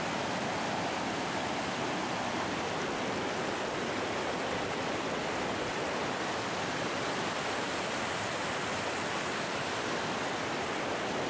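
River water spilling over an old low concrete dam and rushing through rocky shoals: a loud, steady rush of white water.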